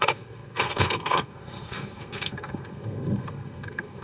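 Sharp metallic clicks and clinks of small steel parts and tools being handled on a Sturmey-Archer AG hub clamped in a vise. A few clicks come near the start, the loudest about a second in and the last at about two and a half seconds, with only faint ticks after.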